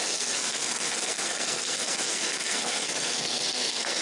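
Butter and canola oil sizzling steadily in an electric frying pan as raw chicken thighs are laid in to brown.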